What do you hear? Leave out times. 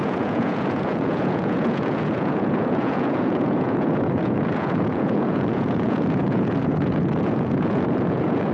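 Loud, steady wind rush buffeting the microphone of a front-seat rider on the ArieForce One steel roller coaster as the train runs at speed through its elements.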